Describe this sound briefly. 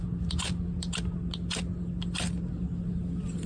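A knife shaving a thin wooden stick into kindling.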